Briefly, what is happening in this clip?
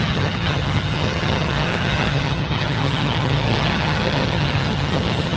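Container wagons of a long intermodal freight train rolling past at speed: a steady, loud rumble and clatter of steel wheels on rail.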